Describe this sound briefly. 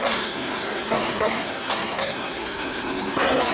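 Hammer striking metal.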